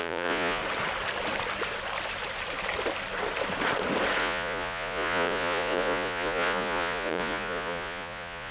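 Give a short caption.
Shallow creek rapids running.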